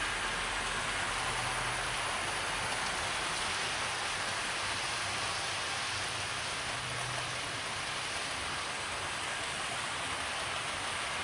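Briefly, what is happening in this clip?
Several 00 gauge model steam locomotives and their coaches running round the layout at once: a steady, even running noise from their motors and wheels on the track.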